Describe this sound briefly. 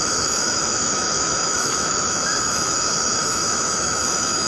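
Steady chorus of insects, a continuous high-pitched ringing drone that neither rises nor falls.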